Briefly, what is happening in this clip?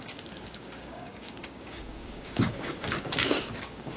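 Panini Select basketball trading cards being handled and stacked by hand.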